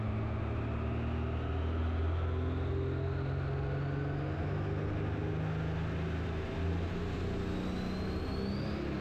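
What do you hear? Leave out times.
Turbocharged pulling-tractor engine running under load on a dynamometer.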